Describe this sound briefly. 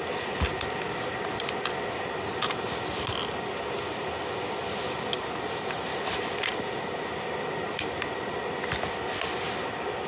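Plastic toy telephone handled in the hand: scattered sharp clicks and taps of hard plastic, a few of them loud, over a steady low hiss.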